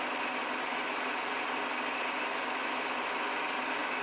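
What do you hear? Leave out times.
A small motor running with a steady, unchanging whir and no rise or fall in level.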